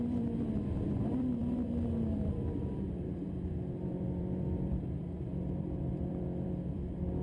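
Ferrari 360 Modena's mid-mounted 3.6-litre V8 heard from inside the cabin under way: the engine note falls over the first couple of seconds with one brief rise in pitch, then holds a steady, slightly lower pitch.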